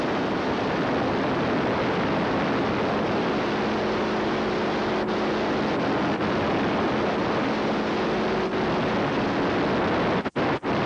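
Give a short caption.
Rotax 582 two-stroke engine of an ultralight trike running steadily in flight, heard through the trike-mounted camcorder under heavy wind rush on the microphone.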